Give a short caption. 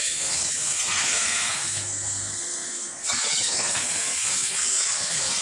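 A steam car-wash machine's combined steam-and-vacuum gun jetting steam with a loud, steady hiss.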